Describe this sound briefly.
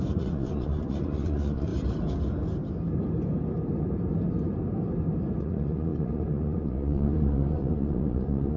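Steady cabin roar of an Airbus A320 airliner in flight, heard from a window seat: engine and airflow noise.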